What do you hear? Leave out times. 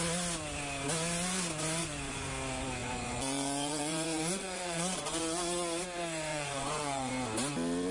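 Kawasaki KX125 dirt bike's 125cc two-stroke single-cylinder engine running under way.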